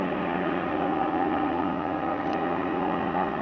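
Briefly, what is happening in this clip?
Helicopter flying low.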